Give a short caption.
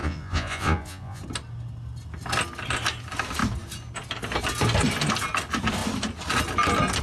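Irregular metal clinks, clanks and rattles of a steel trailer hitch and its mounting hardware being shifted and pressed up against a car's underbody.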